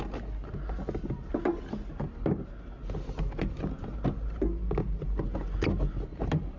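Round plastic access cover being fitted into its opening in a van's floor: a series of irregular sharp knocks and clicks of plastic against plastic as it is pushed and worked into place, the loudest about two and a half seconds in.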